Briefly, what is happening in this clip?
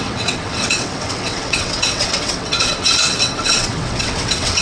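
Wire whisk beating thick pumpkin pie filling in a glass mixing bowl, stirring the spices in, with the wires ticking and clinking rapidly against the glass.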